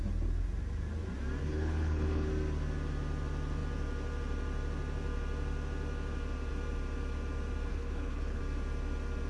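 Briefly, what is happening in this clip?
Shop vacuum motor running with a steady whine.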